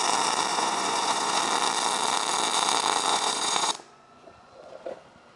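MIG welding arc laying a bead where a steel sleeve meets a steel tube: a steady crackle for about four seconds that stops abruptly.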